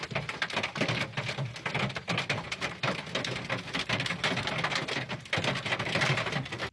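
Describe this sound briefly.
Hailstones pelting a hard surface.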